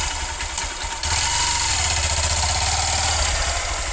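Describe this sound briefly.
Hero XPulse 200 motorcycle's single-cylinder engine running steadily at low revs.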